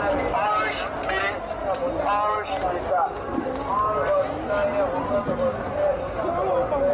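Several people talking and calling out close by over the general noise of a busy street market.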